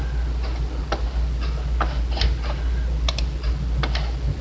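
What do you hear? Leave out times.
A computer mouse clicking a dozen or so times at irregular intervals, short light clicks over a steady low hum.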